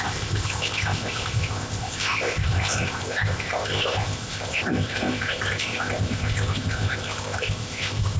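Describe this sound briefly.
Busy kitchen work: dishes and utensils clinking and knocking.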